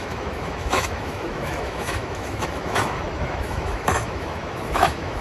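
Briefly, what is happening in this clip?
Small snow shovel scraping and digging into packed snow: about a dozen short rasping strokes at uneven intervals.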